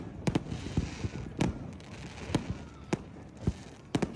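Fireworks display: aerial firework shells bursting in sharp, irregular bangs, around nine of them, bunched together near the end, with a hissing crackle about a second in.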